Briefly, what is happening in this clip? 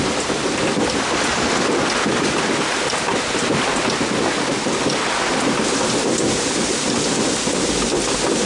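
Heavy rain falling steadily with rolls of thunder.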